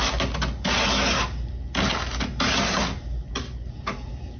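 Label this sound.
freezer frost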